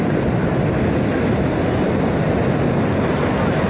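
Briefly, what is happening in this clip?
Ocean surf breaking and washing up a sandy beach.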